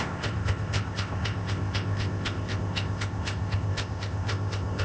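Steady, even ticking, about four ticks a second, over a low steady hum.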